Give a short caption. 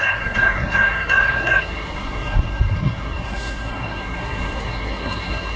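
Approaching diesel locomotive consist rumbling louder and louder.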